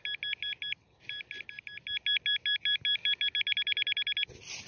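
Nokta pinpointer beeping as its tip is worked into the dig hole, signalling metal close to the probe. A short run of beeps, a brief pause, then a faster run of about nine or ten beeps a second that stops near the end.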